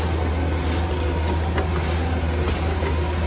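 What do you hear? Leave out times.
A vehicle engine running steadily: an even low drone with a faint steady whine on top.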